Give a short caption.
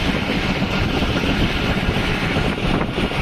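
Passenger train running at speed, heard from an open carriage window: steady running noise of the wheels on the track and rushing air.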